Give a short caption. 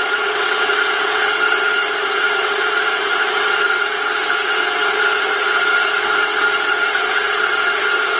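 Brushless electric motor driving an oil pump on a test rig, running at a constant speed with a steady whine.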